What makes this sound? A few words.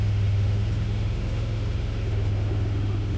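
vehicle engine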